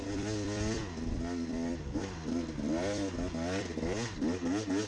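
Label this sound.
dirt bike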